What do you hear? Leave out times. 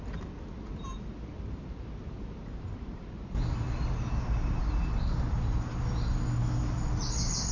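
Small birds singing.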